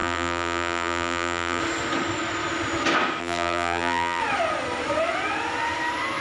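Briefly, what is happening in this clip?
Rotary piling rig working, its diesel engine and hydraulics running steadily with a high whine.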